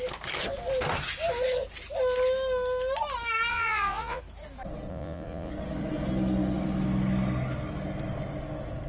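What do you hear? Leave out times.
Knocks and clatter of wood pieces being handled and set into a small wood stove.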